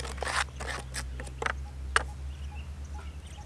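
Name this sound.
handling noise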